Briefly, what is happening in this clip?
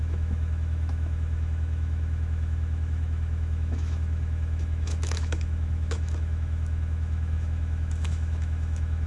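Skid steer engine idling steadily, with scattered knocks and cracks.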